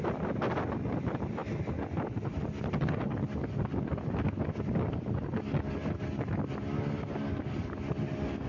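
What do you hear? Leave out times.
A motorboat's engine running steadily while the boat is under way, with wind buffeting the microphone.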